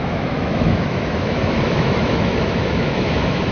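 Ocean surf breaking against rocks, a steady rushing wash, with wind buffeting the microphone.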